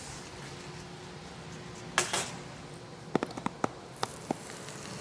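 A sharp knock about two seconds in, followed by a quick run of light clicks and taps, as laser engraver parts and packaging are handled and set down on a wooden workbench. A faint steady hum runs underneath.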